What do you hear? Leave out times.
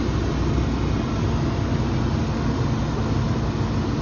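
Heavy truck engine running steadily under load as the truck climbs a steep mountain road.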